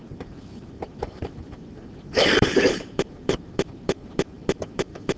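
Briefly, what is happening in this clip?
A stylus tip clicking against a writing tablet while handwriting.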